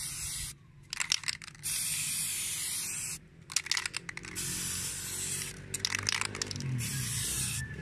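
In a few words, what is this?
spray can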